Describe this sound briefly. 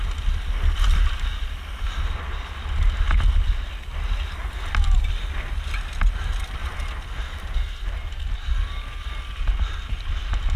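Wind buffeting an action camera's microphone on a mountain bike descending fast, a low rumble that surges and eases, over the rattle of tyres and bike on rough trail with scattered sharp knocks.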